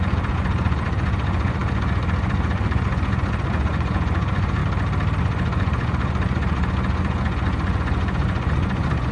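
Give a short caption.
Tractor diesel engine idling steadily.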